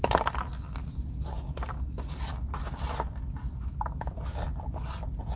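Irregular rustling and scraping of dry leaves and small gathered seed pods being handled and moved over the ground, with a steady low rumble underneath.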